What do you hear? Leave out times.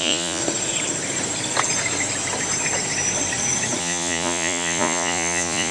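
Steady chorus of insects, a constant high-pitched chirring, with a few faint clicks and rustles.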